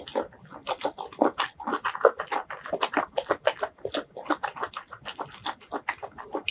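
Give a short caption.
Close-miked biting and chewing of stir-fried vegetables in chili and garlic sauce.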